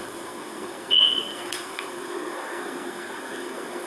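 A short, high-pitched squeak-like tone about a second in, dropping slightly in pitch, then two sharp clicks, over faint room tone.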